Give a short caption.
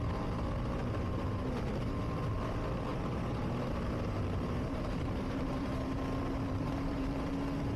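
TVS Apache RR310's single-cylinder engine running steadily at highway speed in sports mode, mixed with loud wind noise on the microphone.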